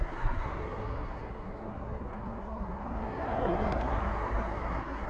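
Steady wind and road noise while riding an e-bike on a road, with a louder rushing swell about three and a half seconds in.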